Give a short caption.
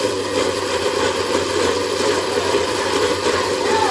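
Countertop blender running under load, puréeing thick sweet potato loosened with oat milk.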